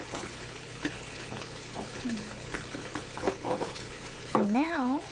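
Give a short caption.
Chicken breast strips frying in a little olive oil in a stainless steel skillet, a steady sizzle, with a few light knocks.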